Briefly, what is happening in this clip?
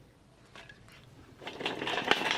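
Dry sticks clattering and scraping against a metal bowl as they are pulled out by hand.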